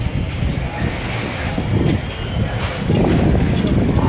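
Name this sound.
background voices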